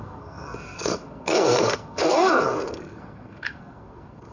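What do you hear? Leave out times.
Pneumatic impact wrench run in two short bursts.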